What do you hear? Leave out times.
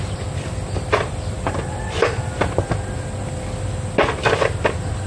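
Irregular sharp knocks and clatters of tools and wood being handled on a low work stand.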